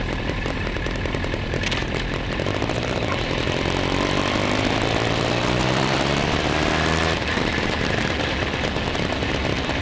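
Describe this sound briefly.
Motorcycle engine running under the rider's onboard camera.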